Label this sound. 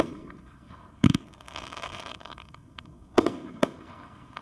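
firework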